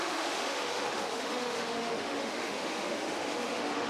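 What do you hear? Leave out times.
A pack of NASCAR Xfinity Series stock cars with V8 engines passing at full race speed.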